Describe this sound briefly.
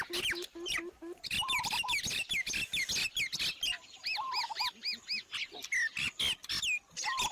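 Birds calling: many rapid, overlapping chirps and whistles repeating in quick runs.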